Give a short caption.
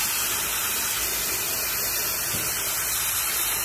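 Steady hiss of a high-pressure water jet spraying into the finned aluminium coil of a window-type air conditioner, rinsing soap foam and dirt out of the fins.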